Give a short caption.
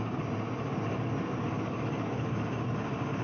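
Diesel engine of a GE GEU40 diesel-electric locomotive idling while the locomotive stands, a steady even rumble.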